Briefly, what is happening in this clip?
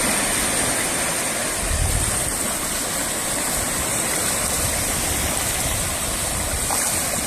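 Small waves washing in over a sandy beach: a steady wash of surf, with a few low rumbles of wind on the microphone.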